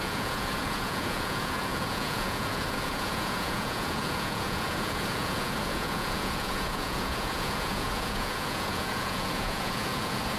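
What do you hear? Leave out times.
Large farm machine's engine running steadily: a continuous, even engine drone with a faint steady whine over it.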